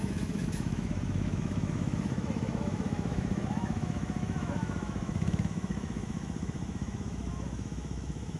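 Go-kart engines running, a steady low pulsing drone that builds over the first couple of seconds and eases off a little after about five and a half seconds.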